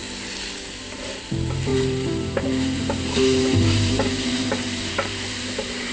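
Diced meat sizzling in a hot iron frying pan as a wooden spatula stirs it, with light scrapes and knocks of the spatula against the pan about twice a second from about one and a half seconds in.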